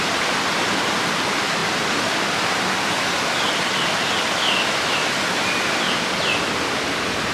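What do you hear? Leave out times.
Steady, even rushing noise of outdoor ambience.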